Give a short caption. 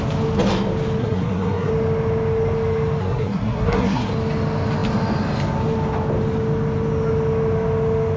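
Diesel engine of a Hitachi ZX210F amphibious excavator running steadily, with a whine that comes and goes and a few sharp knocks.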